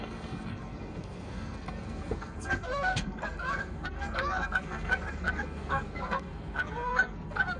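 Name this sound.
goose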